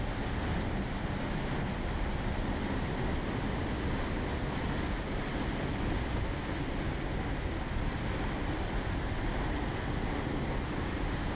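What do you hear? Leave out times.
Fanes waterfall plunging onto rock, heard up close at its base: a loud, steady rushing of falling water and spray.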